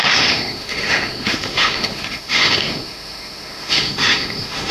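Footsteps, about seven irregular steps, over a steady high-pitched trill of insects at night.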